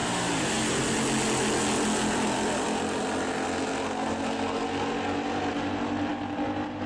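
A 1964 Plymouth Belvedere's 426 Max Wedge V8 and a Dodge Coronet's V8 launching off the drag-strip start line at full throttle and running down the track side by side. The engine sound is loudest in the first few seconds and fades slowly as the cars pull away.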